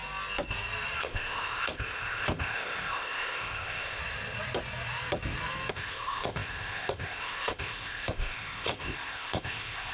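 Hammer driving 10 mm iron rods up into a wooden boat hull, sharp blows at a steady pace of a little under two a second, with a pause of about two seconds after the first several strikes.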